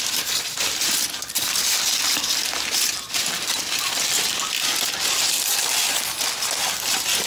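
Aluminium foil crinkling and crackling as it is pulled open and unwrapped from around a sandwich by hand.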